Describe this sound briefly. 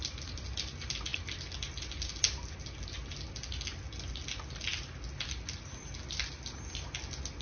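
Light rain falling.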